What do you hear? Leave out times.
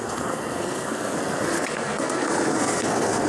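Skateboard wheels rolling over rough concrete.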